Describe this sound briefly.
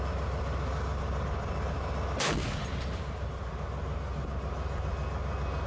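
Armoured vehicle's engine running loudly and steadily with a deep rumble.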